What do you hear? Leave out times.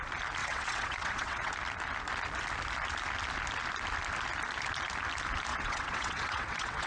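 Crowd applauding.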